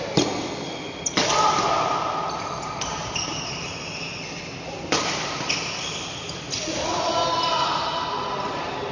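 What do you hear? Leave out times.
Badminton doubles play in an echoing sports hall: repeated sharp racket strikes on the shuttlecock at irregular intervals through rallies, with players' voices in between.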